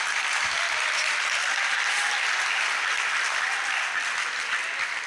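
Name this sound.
audience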